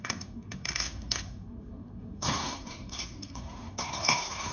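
Glass marbles clicking against one another as they are dropped into a paper boat, several sharp clinks in the first second and a half, followed by a longer rustling noise.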